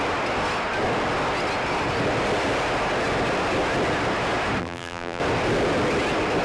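Fireworks display close up: a steady, very loud wash of bangs and crackle with no clear gaps between bursts, loud enough to overload the recording.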